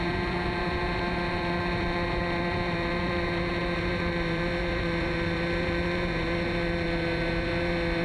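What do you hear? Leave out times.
Two-stroke glow engine of an RC Telemaster model plane running steadily in flight, heard from the camera mounted under the fuselage: a buzzing tone at a nearly constant pitch over a steady rushing noise.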